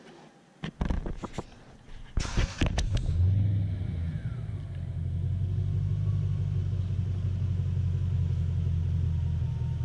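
Lexus GS400's 4.0-litre 1UZ-FE V8, heard from the exhaust at the rear, being started: after a few knocks it fires about two seconds in and settles into a steady low idle.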